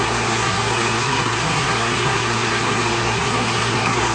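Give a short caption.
A heavy engine running steadily.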